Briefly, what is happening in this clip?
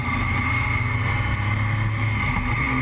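Motorcycle engine pulling hard through a series of bends, its pitch rising and falling several times as it is revved and eased off, under steady wind and road noise.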